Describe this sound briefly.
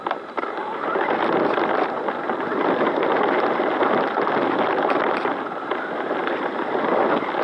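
Onboard sound of an electric RC monster truck driving over bumpy grass and dirt: a steady rushing hiss with irregular rattles and knocks from the chassis and suspension jolting over the rough ground, heavier in a few stretches.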